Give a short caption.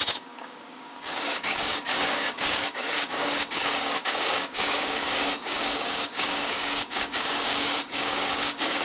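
A tool scraping against a spinning wooden workpiece on a wood lathe, in long passes with a rapid ticking running through them, broken by three short pauses.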